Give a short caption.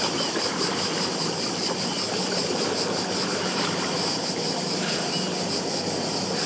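Lake water lapping at the shore, swelling now and then, under a steady high insect chorus with a fast, even pulse. A faint, steady drone from a distant motorboat runs underneath.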